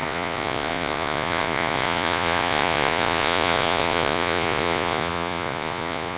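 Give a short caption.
Coach bus driving slowly past at close range, its engine running steadily.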